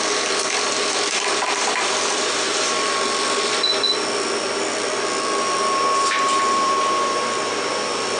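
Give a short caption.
Electric retract mechanism of an RC Dynam PBY Catalina model moving its scale wingtip floats: a steady small-motor whir with a few sharp clicks.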